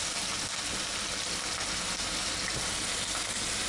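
Freshly added chopped onions and a green chilli sizzling in hot oil in a nonstick pan: a steady frying hiss with a few scattered pops and crackles, and a short louder sound near the end.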